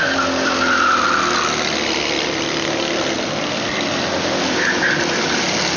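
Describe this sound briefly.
Several racing karts' engines running at speed together, their pitches rising and falling as the karts accelerate and brake through the corners. A few short high squeals of tyres sliding.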